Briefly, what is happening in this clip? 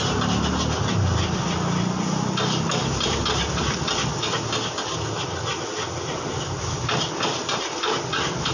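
Fried rice (nasi goreng) stir-frying in a large metal wok: a steady sizzle, broken by runs of quick clanks and scrapes as a metal spatula and ladle strike the wok.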